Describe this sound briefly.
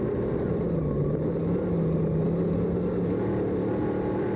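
Crate modified dirt-track race car's V8 engine heard from inside the cockpit, running hard at racing speed. Its pitch rises and falls in waves as the throttle comes off and back on around the turns.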